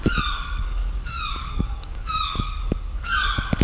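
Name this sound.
gull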